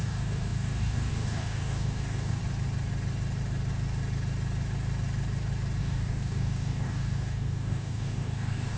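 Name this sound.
car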